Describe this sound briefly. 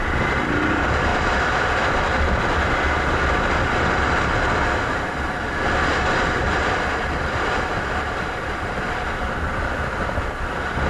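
1999 BMW F650's single-cylinder engine running steadily while the motorcycle is ridden along a dirt road, with wind rumbling on the microphone.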